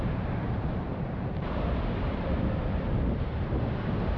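Wind blowing across the microphone over heavy surf breaking on the shore, a loud steady rush with a deep rumble. The hiss grows brighter about one and a half seconds in, as a wave breaks.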